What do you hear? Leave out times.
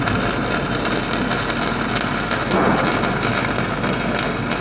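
Electric welding arc crackling steadily during an overhead weld, with a few short louder spits.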